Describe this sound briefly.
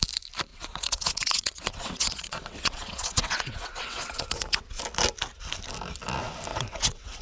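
Duct tape being peeled off the metal case of a factory engine computer, tearing and crinkling in a series of short, irregular rips.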